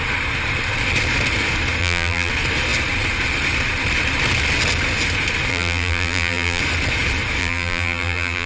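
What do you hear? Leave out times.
Loud, steady rush of wind and road noise from a car driving at speed, heard from on top of the car's roof.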